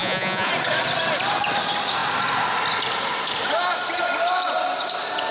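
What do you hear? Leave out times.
A basketball bouncing on a hardwood gym floor during live play, with short sharp impacts and indistinct voices from players and spectators echoing through the hall.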